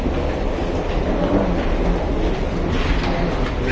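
Steady low mechanical rumble with hiss inside an airport jet bridge, with no distinct events.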